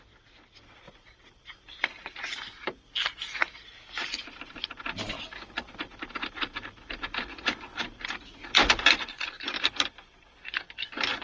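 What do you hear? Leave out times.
Plastic case of a speedometer calibration module being handled and pried open by hand: irregular clicks, taps and scraping of plastic.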